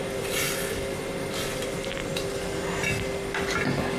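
Wooden spatula stirring and scraping in an earthenware pot of hot coconut oil and dried red chillies, with a few light clicks and knocks in the second half, over a steady faint hum.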